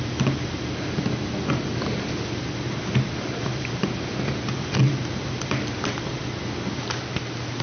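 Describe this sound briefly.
Scattered light clicks and taps of a small metal tool and an aluminium bumper frame being fitted onto an iPhone 4.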